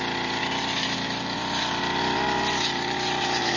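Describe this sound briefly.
Firman 30cc two-stroke backpack brush cutter running at high revs while cutting weeds and brush. Its pitch rises and falls continually as the throttle and the load on the blade change.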